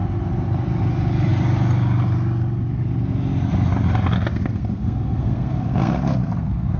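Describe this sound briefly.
Steady road and engine noise inside a car moving at freeway speed.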